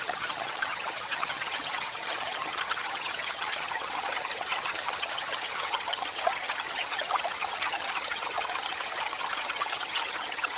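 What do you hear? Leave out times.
A steady, even rushing sound like running water, sprinkled with faint small ticks.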